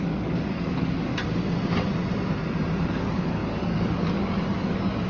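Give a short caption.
JCB backhoe loader's diesel engine running steadily under working load.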